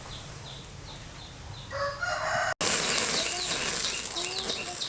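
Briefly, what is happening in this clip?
Chickens clucking and birds chirping in the background.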